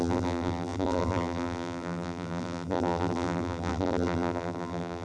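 A sharp knock, then three soft thuds spread over the next few seconds on an indoor tennis court, each ringing on in the echo of a large hall.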